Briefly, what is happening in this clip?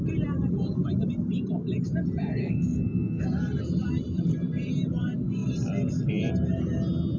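Steady low rumble of a car's engine and tyres on the road, heard from inside the cabin while driving, with indistinct voices over it.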